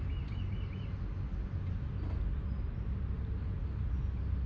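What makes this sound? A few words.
boat engine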